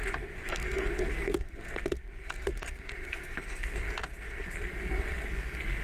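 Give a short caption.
A camera tapping and rattling against a vehicle's front windshield in a rapid, irregular chatter of sharp clicks, over the low rumble of the Jeep driving slowly over rough, rocky ground.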